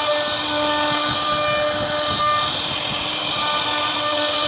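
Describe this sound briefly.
CNC router carving a wooden door panel: a steady cutting noise of the router spindle milling the wood, with machine tones that switch on and off in short stretches as the machine moves.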